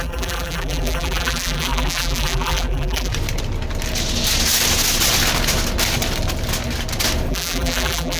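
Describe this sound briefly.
Aluminium foil crinkling and crackling as it is crumpled and pressed by hand around a beef shank.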